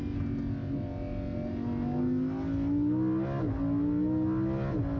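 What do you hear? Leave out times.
Lamborghini Huracán Evo's naturally aspirated V10 accelerating hard.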